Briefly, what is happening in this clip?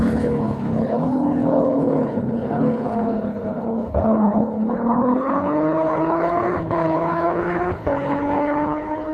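Rally car engine revving hard through a bend, loud, its pitch climbing and falling again and again with gearshifts and throttle lifts.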